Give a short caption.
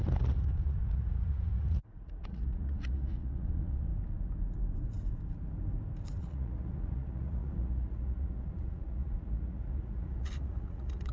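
Toyota Crown Athlete hybrid cruising at speed.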